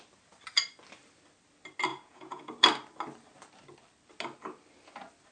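Scattered light metallic clicks and clinks as a drill chuck's straight-shank arbor is pushed up into a milling machine's collet chuck and the collet nut is tightened with a hand tool. The taps are irregular, the loudest about half a second in and about two and a half seconds in.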